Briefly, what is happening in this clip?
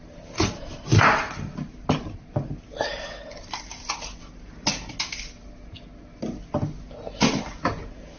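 Bell peppers being cut open and seeded with a knife on a wooden cutting board: irregular sharp knocks of the knife and peppers against the board, with short scraping noises in between.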